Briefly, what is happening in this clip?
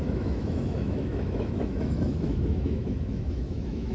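Double-stack intermodal freight train rolling past: the steady noise of its well cars' steel wheels running on the rails.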